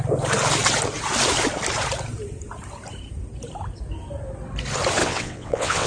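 Footsteps wading through floodwater, each stride sloshing and splashing, about one a second. It goes quieter for a couple of seconds in the middle, then the splashing strides start again.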